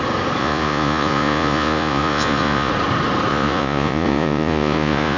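Motorcycle running steadily at road speed: an even engine drone mixed with road noise, with a faint steady whine over it.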